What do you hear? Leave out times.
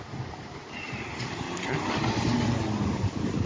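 Street traffic: a vehicle passing.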